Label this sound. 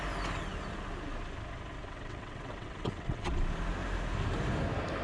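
longboard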